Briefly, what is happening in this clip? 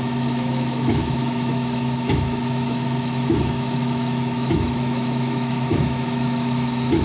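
Wanhao Duplicator 4 3D printer running a print: a steady hum from its extruder cooling fans and stepper motors.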